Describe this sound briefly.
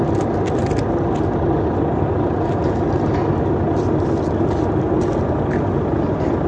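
Heavy diesel engine running steadily.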